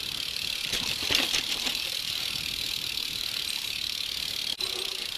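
Mountain bike rolling along a dirt singletrack: steady tyre noise on the dirt with the bike rattling over the bumps, and a few sharper knocks about a second in.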